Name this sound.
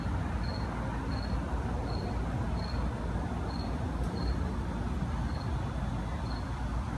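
cricket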